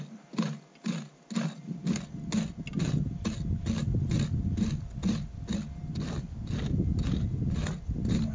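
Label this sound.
pick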